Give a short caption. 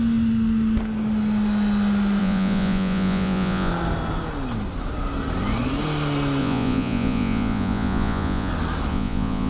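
Kawasaki Ninja ZX-6R inline-four sport-bike engine slowing down through the gears.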